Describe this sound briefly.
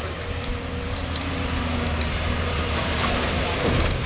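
Diesel engine of a JCB tracked excavator running steadily under hydraulic load while it digs and loads a dump truck, its pitch lifting slightly now and then as the boom and swing work.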